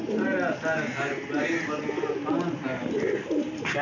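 A flock of domestic pigeons cooing, with many calls overlapping and repeating throughout.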